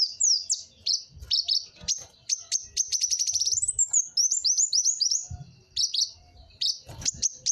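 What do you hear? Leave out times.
Kolibri wulung (Van Hasselt's sunbird) singing: fast, high-pitched phrases of rapid notes, repeated almost without a break and separated by short pauses. Faint low knocks sound underneath.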